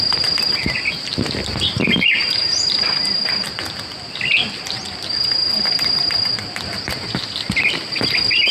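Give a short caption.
Forest ambience.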